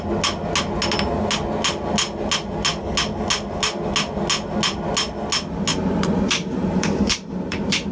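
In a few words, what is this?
hammer and grinder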